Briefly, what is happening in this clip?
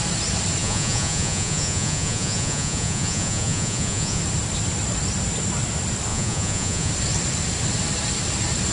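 Forest ambience.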